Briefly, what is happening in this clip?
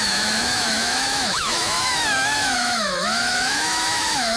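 FPV freestyle quadcopter's brushless motors and propellers buzzing, heard from on board, the pitch rising and falling constantly with the throttle.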